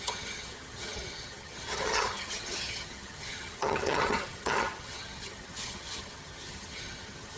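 Large, freshly derusted steel tin shears being opened and closed by hand, the blades scraping against each other at the riveted pivot in a few short strokes. The loudest strokes come about three and a half to four and a half seconds in.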